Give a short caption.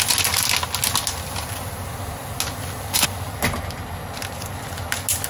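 Small pot of nagaimo and bacon simmering with a faint bubbling over a steady low hum, as white dashi is poured in and salted kombu is dropped on top, giving a few short splashy rustles and scattered light clicks and taps.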